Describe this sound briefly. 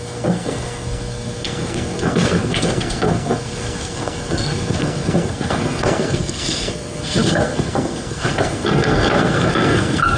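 Pitbull motorcycle lift rolling on its caster wheels across the floor with a raised Can-Am Spyder on it, as it is pushed and turned around by hand: irregular clicks, knocks and rattles.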